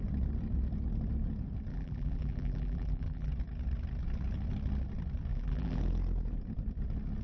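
The 8-litre pushrod V10 from a Dodge Viper, fitted to a home-built motorcycle, running while the bike is ridden along a road. It gets briefly louder about six seconds in and cuts off abruptly near the end.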